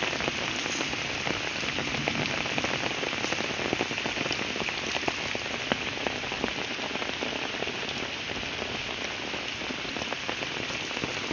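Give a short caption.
Steady rain falling on leaves, a muddy path and flooded field water: a dense, even hiss with scattered sharp drip ticks.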